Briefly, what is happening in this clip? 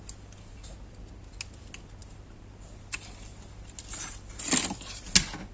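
Small craft scissors snipping a small leaf embellishment, with light clicks and rustles of handling on the cutting mat.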